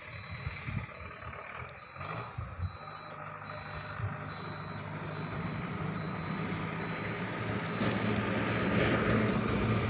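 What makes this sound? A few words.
reversing beeper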